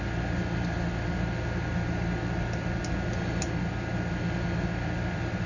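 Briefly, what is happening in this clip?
Steady fan-like hum and hiss.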